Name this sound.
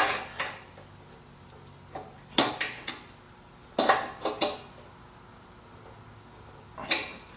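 wrench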